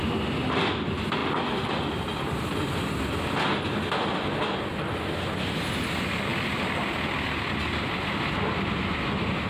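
Coach driving off a ferry across the steel loading ramp and grated deck, its diesel engine running as it passes close by. Wheels rumble over the metal plates, with a few sharp clanks about half a second in, twice around three and a half seconds in, and once near the end.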